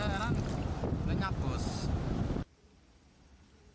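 Strong wind buffeting the microphone, with a voice heard briefly through it. The wind cuts off abruptly about two and a half seconds in, leaving only a low hiss.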